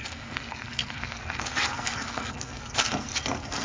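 A utensil stirring thick gochujang sauce in a metal pan, making irregular scrapes and clicks against the pan, with a cluster of them about three seconds in. Under them is a steady low hum.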